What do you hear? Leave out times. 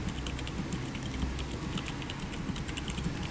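Continuous fast typing on a mechanical keyboard fitted with stock 68g Outemu Silent Forest switches, dampened tactile switches giving muted, low keystrokes, with the board on a bare desk without a deskmat.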